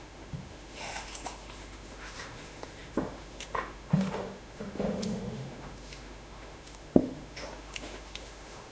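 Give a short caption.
Close-up eating sounds: chewing, wet mouth noises and crackles of fried samosa pastry being torn by hand, with a few sharper knocks against a faint steady hum.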